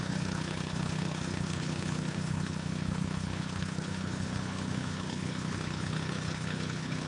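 Small gas engine of a walk-behind power trowel running steadily at an even speed as its rotating blades smooth a freshly poured concrete slab.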